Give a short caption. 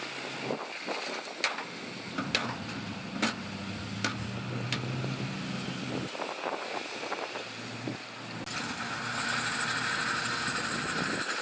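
Diesel engines of heavy earthmoving machinery (dump trucks and a crawler bulldozer) running under work, with sharp clanks and knocks.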